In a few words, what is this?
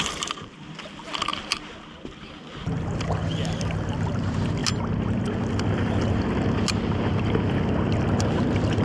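river water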